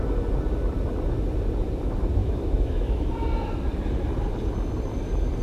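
Steady low rumble of a large indoor sports hall's ambience, with no distinct events standing out.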